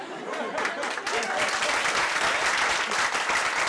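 Audience applauding, swelling over about the first second into steady, loud clapping.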